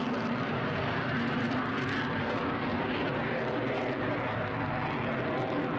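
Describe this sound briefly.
Lockheed U-2's jet engine heard with heavy wind rumble on the microphone.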